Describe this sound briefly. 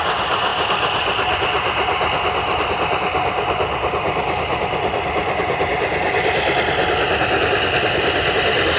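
Peppercorn A1 Pacific 60163 Tornado, a three-cylinder steam locomotive, working a train towards the listener. Its exhaust beats come in a fast, even rhythm and grow steadily louder as it approaches.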